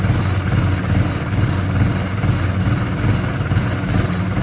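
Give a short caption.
Small rice-hauling farm tractor's engine idling steadily while it stands loaded.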